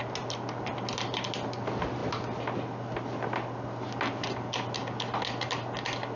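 Irregular clusters of short plastic clicks and ticks from hands twisting and fitting the nose cap of a Dremel 4300 rotary tool, which is switched off.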